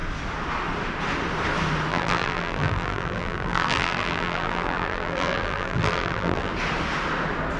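Ice hockey rink sounds during play: a continuous hall din, with scattered short knocks and brief scraping hisses of skates and sticks on the ice.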